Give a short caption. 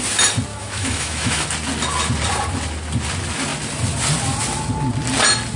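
Metal motorcycle parts clinking and knocking as they are handled on a workbench.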